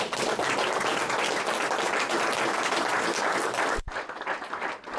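Audience clapping, loud and dense at first, then breaking off abruptly about four seconds in to lighter clapping.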